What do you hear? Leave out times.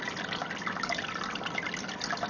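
Pet water fountain running: a steady trickle of flowing water with many small drips and splashes.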